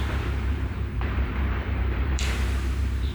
Huldange, Luxemburg - Huldange, walking sticks
Auf der Straße. Eine Frau mit Nordic Walking Stöcken geht vorbei.
On the street. A woman with nordic walking sticks passes by.
Troisvierges, Luxembourg, 4 August